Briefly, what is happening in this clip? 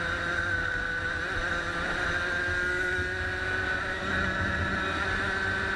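Racing kart engine heard from an onboard camera, its pitch climbing along the straights and dropping back into the corners again and again.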